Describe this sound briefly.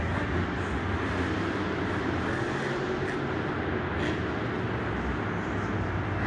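Monster truck engines running, a steady, loud drone heard across an enclosed stadium.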